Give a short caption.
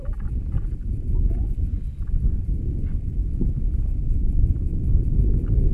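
Wind buffeting the microphone as a steady low rumble, with people talking now and then over it.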